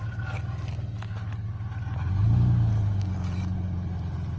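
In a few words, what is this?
SUV engine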